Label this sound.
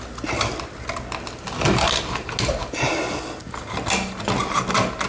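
fan bracket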